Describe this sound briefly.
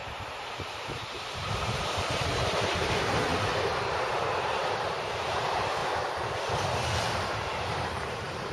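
Electric freight train of hopper wagons rolling past, hauled by an SNCF BB 27000-series locomotive. The rolling noise of wheels on rail builds, is loudest mid-way as the wagons go by close.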